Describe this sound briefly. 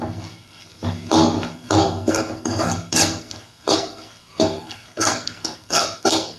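A metal fork scraping and stirring sugar-coated peanuts around an aluminium kadai.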